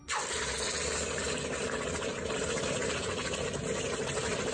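A hot investment-casting flask is plunged into a bucket of water to quench it. It sets off a loud, steady hiss of boiling water and steam as the plaster breaks up, starting suddenly just after the start.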